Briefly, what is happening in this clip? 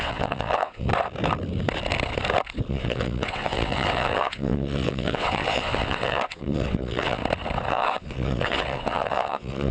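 Ice skate blade gliding and scraping over snow-dusted ice, heard very close from a camera strapped to the skate.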